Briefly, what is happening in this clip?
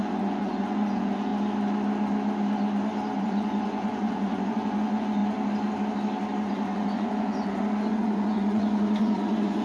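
Electrolux LTC10 washing machine's drain pump running with a loud, steady droning growl while pumping out water. The technician traces the noise to a worn internal bushing in the pump, which lets the rotor play sideways.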